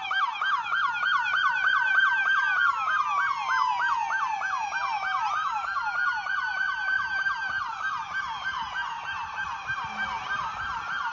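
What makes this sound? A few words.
siren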